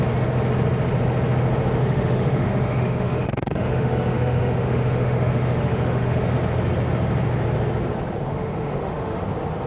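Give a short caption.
Kenworth W900L semi truck's diesel engine pulling steadily at road speed, a low drone with a faint high whine.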